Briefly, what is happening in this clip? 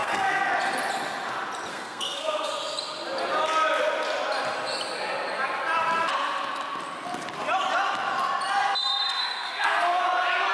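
Basketball bouncing on a wooden indoor court during play, with players' voices calling out and talking, echoing around a large gym hall.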